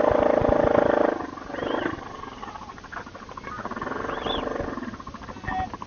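Quad (ATV) engine revving loudly for about a second and a half, then dropping back to a lower, steady run.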